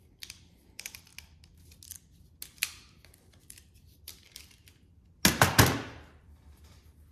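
Small hand tools and wire terminals being handled on a workbench: scattered light clicks and scrapes, then a loud cluster of three or four sharp knocks close together about five and a half seconds in.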